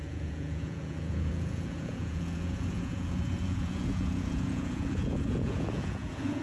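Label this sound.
car engine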